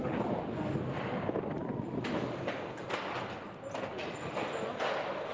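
Maurer Söhne spinning coaster car running along its steel track, a loud steady rumble of wheels broken by frequent irregular clunks and rattles.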